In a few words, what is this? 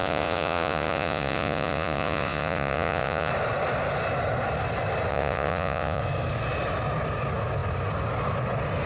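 jet engine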